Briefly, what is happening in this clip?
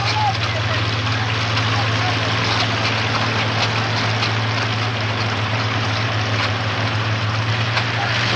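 A heavy engine running steadily.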